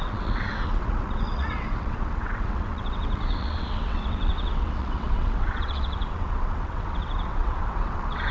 ratingen, frommeskothen, waldfriedhof 01
auf dem friedhofgelände mittags, krähen und andere vögel, gleichmässiges verkehrsschwellen der nahe liegenden autobahn 44, flugzeugüberflug
soundmap nrw
- social ambiences, topographic field recordings